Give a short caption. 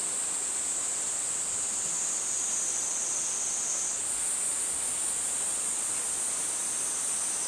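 Chorus of cicadas: a steady high-pitched shrill.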